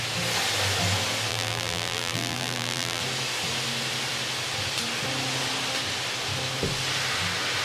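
Rice, beef and vegetables sizzling with a steady hiss in a hot stainless steel pan as soy sauce is poured in while the rice toasts.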